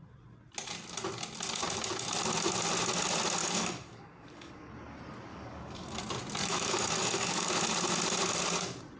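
Sewing machine stitching in two runs of about three seconds each, with a fast, even needle rattle. It stops about three and a half seconds in and starts again a couple of seconds later, while the elastic waistband of the skirt is being sewn.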